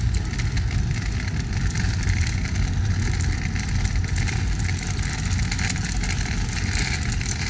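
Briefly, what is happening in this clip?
Steady outdoor background of a city park: a low, constant rumble of road traffic under a soft hiss.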